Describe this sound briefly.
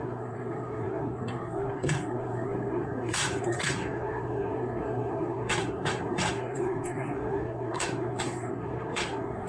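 Plastic DVD keep case being handled and opened, with a series of sharp plastic clicks and snaps as the case opens and the disc comes off its hub, over a steady low hum.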